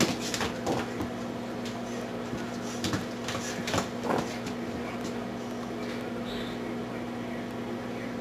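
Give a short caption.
A Shiba Inu puppy and a tabby cat play-fighting on a vinyl floor.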